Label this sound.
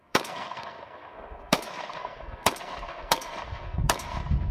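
pistol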